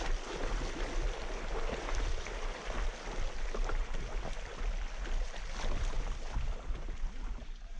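Mountain bike ride heard from an on-bike or helmet camera: wind rumbling on the microphone, with tyre noise and many small rattles and clicks over rough ground.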